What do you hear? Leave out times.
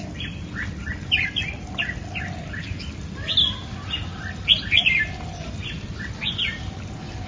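Red-whiskered bulbuls calling: a busy, irregular string of short chirping notes, with louder clusters of calls now and then.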